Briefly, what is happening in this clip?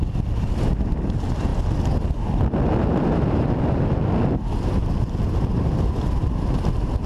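Wind buffeting a helmet camera's microphone on a parachute descent: a loud, steady rumble that swells and dips in uneven gusts.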